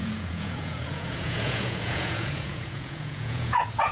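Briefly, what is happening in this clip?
Mitsubishi 4D56 diesel engine running at idle, a steady low hum.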